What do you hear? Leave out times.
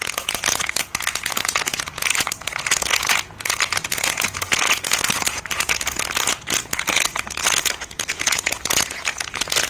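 Continuous dense crinkling and crackling of plastic chocolate-bar wrappers, with no pauses.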